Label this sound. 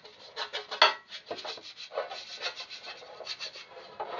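pastry brush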